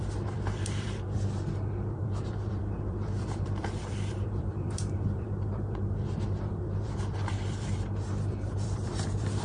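Hand sewing: needle and thread drawn repeatedly through backed fabric in a whip stitch, a faint intermittent scratchy rustle with two small sharp clicks, about a second in and about five seconds in.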